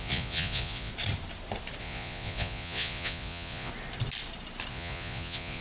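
Metal tool prying and scraping at the seam of a cured plaster mold: scattered light clicks and short scrapes, most of them in the first couple of seconds and another a little past four seconds.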